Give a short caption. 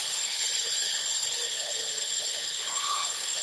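Forest background.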